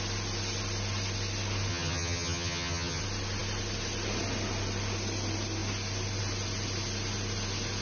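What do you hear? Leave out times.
High-pressure water jet hissing and spattering steadily against a mining dump truck's tyre and chassis, over a steady machine drone with a low hum.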